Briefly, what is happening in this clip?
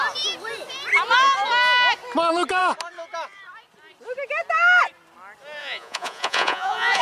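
Indistinct shouting and calling from spectators and players across an open soccer field.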